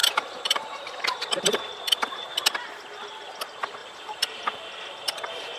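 Sharp, irregular metal clicks and clinks of a 22 mm wrench working the top bolt of a clip-on handlebar as it is tightened onto the fork tube. The clicks come thick in the first three seconds and thin out after.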